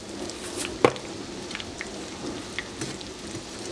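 Breaded walleye fillets frying in oil in a pan: a steady sizzle with scattered crackles and pops. A single sharp knock about a second in.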